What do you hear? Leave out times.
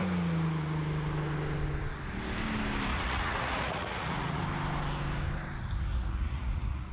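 Audi cars driving past one after another, each engine note rising as it accelerates and falling away.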